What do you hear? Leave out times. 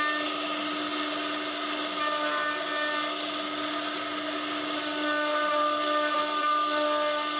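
CNC router spindle running steadily with a constant whine while its bit carves a relief pattern into a wooden door panel. Higher-pitched tones come and go over the whine.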